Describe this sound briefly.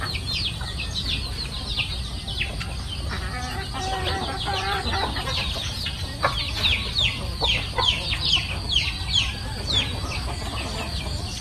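Chickens clucking softly.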